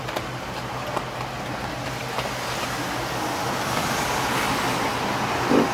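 Steady low mechanical hum under a rushing noise that swells about halfway through, with a few faint clicks.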